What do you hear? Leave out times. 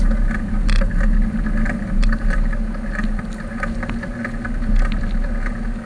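Riding noise from a bicycle on paved paths: a steady low rumble of wind and tyres on the camera microphone, with many small rattling clicks from the bike.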